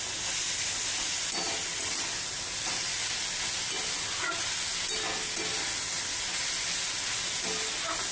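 Diced vegetables frying with a steady sizzle in a metal kadai over a turned-up gas flame, while a flat metal spatula stirs them, scraping and clicking against the pan now and then.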